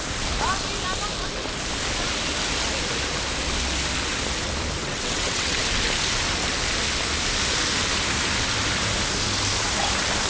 sortie parking opéra, Lyon, France - On va où là
Lyon sortie du parking de l'Opéra par l'ascenseur direction place Pradel. Je viens de récupérer mon DAT qui était en réparation, 2 micros shure BG 4.0 dans un bloc de mousse avec poignée spéciale enregistrement de la marche, enregistreur DAP1 Tascam. Extrait d'un CDR gravé en 2003.
France métropolitaine, France, 30 September 2003, ~12:00